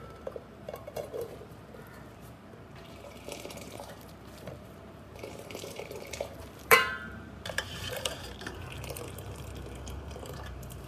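Cooked parboiled rice being scooped from its cooking water with a steel strainer ladle: water trickling and dripping back into the pot, with soft scrapes and clinks of the metal utensils. One sharper metal clank about six and a half seconds in.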